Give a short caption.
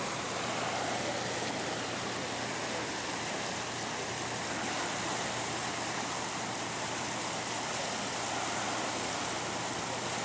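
Steady rush of water churned up by a moving boat, with the even hum of its motor underneath.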